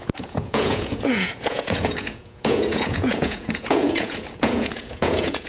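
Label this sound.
glass breaking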